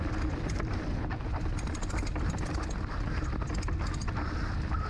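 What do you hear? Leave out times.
NS Fuzz 29 downhill mountain bike descending at speed, heard from a camera mounted on the bike: tyres rolling over dirt and loose stones, with constant rattling from the bike and wind noise on the microphone.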